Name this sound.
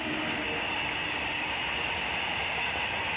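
freight train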